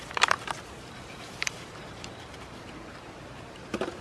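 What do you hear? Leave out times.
Camp cooking handling: scattered light clicks from a small metal cook pot and its folding handle.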